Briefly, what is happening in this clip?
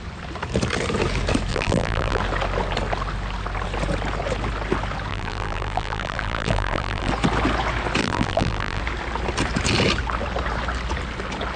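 Fast-flowing canal water rushing and sloshing around a small floating boat.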